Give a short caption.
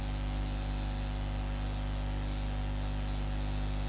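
Steady electrical mains hum with static hiss.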